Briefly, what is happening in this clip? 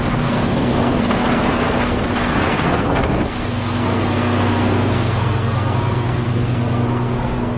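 Twin Volvo Penta D4 diesel engines of a motor yacht running steadily near full throttle, about 30 knots.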